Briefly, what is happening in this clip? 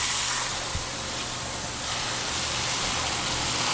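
Water running from a hose into the opened belly cavity of a gutted yellowtail, splashing as it rinses out the blood.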